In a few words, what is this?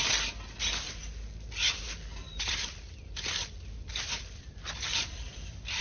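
rake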